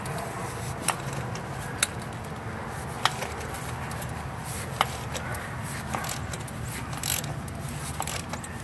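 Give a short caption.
Ratchet wrench with a spark-plug socket clicking as a spark plug is loosened and backed out of a 2007 Toyota Yaris's four-cylinder engine.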